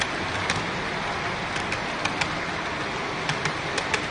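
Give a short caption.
Model trains running on the layout's track: a steady rushing hum with clusters of sharp clicks as the wheels pass over the rail joints.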